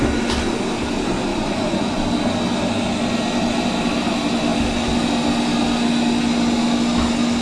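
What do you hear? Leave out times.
Honiture Q5 robot vacuum cleaner running on its vacuum cycle: a steady motor hum with a constant low tone, broken by a few short clicks.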